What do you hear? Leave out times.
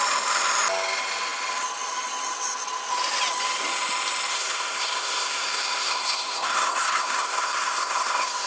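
A series of short woodworking sounds with abrupt cuts between them: power tools working wood.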